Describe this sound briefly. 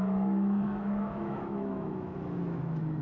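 Simulated engine sound piped through a speaker behind the seat of an electric go-kart, its pitch rising and falling with the throttle.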